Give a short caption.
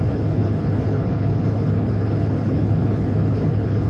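Steady airliner cabin noise in flight after take-off: jet engines and airflow with a strong low hum, heard from inside the cabin by the window.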